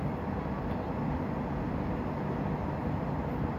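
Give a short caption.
Airliner cabin noise in flight: a steady rushing hum of the engines and airflow heard from inside the passenger cabin, with a few faint steady tones in it.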